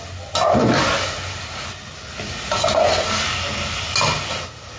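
Spoon stirring and scraping in a large pot as chopped tomato, onion and bell pepper sizzle in oil, with one sharp clink of the spoon on the pot about four seconds in.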